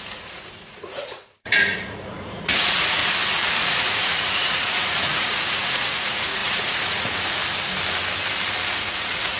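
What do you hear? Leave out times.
Wheat dosa batter sizzling on a hot dosa tawa, a steady frying hiss.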